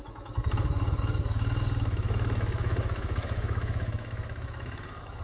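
Motorcycle engine running while the bike is ridden, a low pulsing engine note; the throttle opens about half a second in and eases off a little past the middle.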